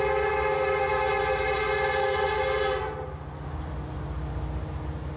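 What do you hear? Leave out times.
Approaching freight locomotive's air horn sounding for the crossing.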